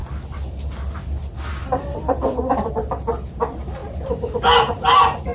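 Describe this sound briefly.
Chickens clucking in a farmyard pen, with a few short, louder squawking calls.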